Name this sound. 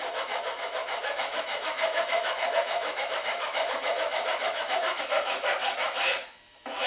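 rasp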